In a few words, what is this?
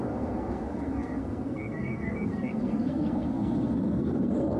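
birds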